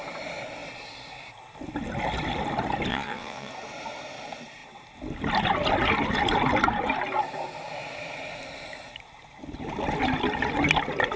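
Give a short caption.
Scuba diver breathing through a regulator underwater.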